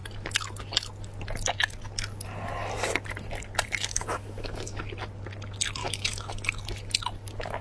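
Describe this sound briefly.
Close-miked sounds of a person eating saucy braised meat with her mouth and gloved hands: wet biting, tearing and chewing with many small clicks and smacks.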